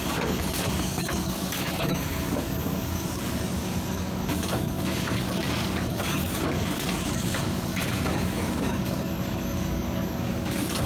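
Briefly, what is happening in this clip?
Sencorp CeraPak packaging machine running: a steady machine hum with irregular metallic clanks and short pneumatic hisses.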